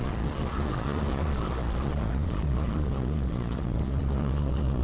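Strong wind buffeting the microphone: a loud, steady rumble that starts abruptly and masks everything else.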